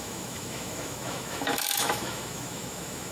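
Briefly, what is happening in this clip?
Socket ratchet wrench clicking in short bursts as it is swung back and forth to tighten the lawn mower blade's mounting bolt.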